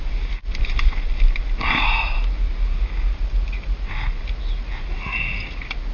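Steady low wind noise on the microphone, with a few short rustles, the loudest about two seconds in, as a hand reaches in among dragon fruit cactus stems.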